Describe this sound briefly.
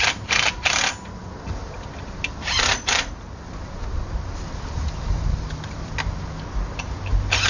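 Hand tools working the bolts of a small-block Chevy's crankshaft pulley.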